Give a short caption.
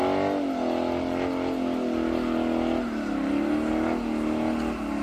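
Dodge Charger engines held at high revs during burnouts, the pitch wavering as the throttle is worked.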